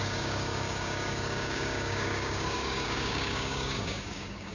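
Richpeace automatic sewing machine running while it stitches quilting channels through a sleeping bag: a steady mechanical hum with a low drone. It eases off a little about four seconds in.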